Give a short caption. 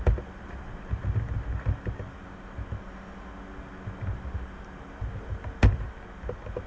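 Computer keyboard keystrokes.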